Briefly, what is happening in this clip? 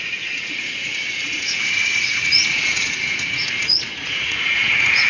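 N-gauge model of a Keihan 2000-series train running over the track and turnouts.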